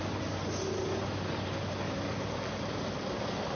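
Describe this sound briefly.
Diesel engine of a semi tractor running steadily at low speed while it works a hydraulic boat trailer around a corner. Three short air hisses from the truck's air brakes break in.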